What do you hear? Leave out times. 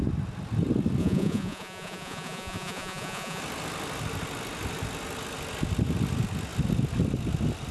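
A 2010 Ford F-150's 4.6-litre Triton V8 idling.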